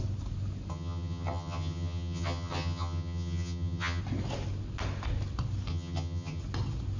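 Hands pressing and flattening soft bread dough on a marble countertop: irregular soft pats and taps, with a few sharper clicks around the middle, over a low steady hum.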